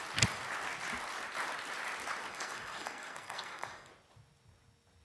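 Audience applause that dies away about four seconds in, with one sharp knock about half a second in.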